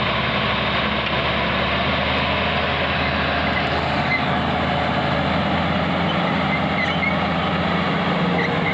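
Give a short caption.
Heavy diesel engines of a Komatsu hydraulic excavator and a crawler bulldozer running steadily under work while the excavator digs out the bulldozer, which is bogged in mud. The engine note shifts a few times as the load changes.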